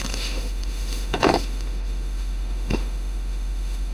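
Knife and hands working on a possum carcass on a board: quiet cutting and pulling at tough skin and meat, with one sharp knock about one and a half seconds in and a fainter one about three seconds in.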